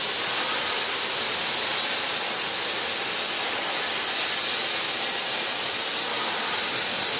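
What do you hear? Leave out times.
Cutting torch of a CNC plate-cutting machine cutting through mild steel plate: a steady, loud hiss with no breaks.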